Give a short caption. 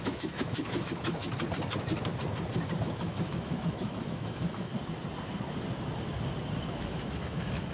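Saxon VII K narrow-gauge steam locomotive 99 761 working hard towards and past the listener.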